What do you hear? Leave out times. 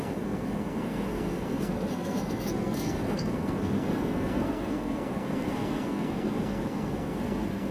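Car driving slowly.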